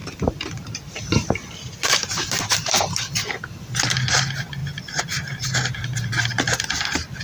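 Light handling noise: scattered clicks, scrapes and rustling of a plastic O gauge passenger car body being moved and handled, busiest from about one and a half seconds in, with a faint low hum underneath in the second half.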